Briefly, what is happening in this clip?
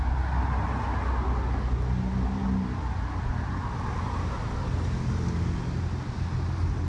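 Street traffic.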